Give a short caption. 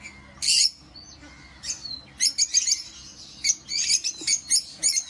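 Fischer's lovebirds chirping.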